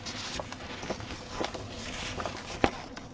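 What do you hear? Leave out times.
Tearproof paper pages of a cross stitch chart booklet rustling and crinkling as they are handled and bent back.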